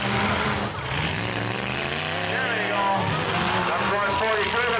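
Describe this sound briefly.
Several demolition derby pickup trucks' engines revving up and down again and again as the trucks drive and ram each other, over a dense background of crowd noise.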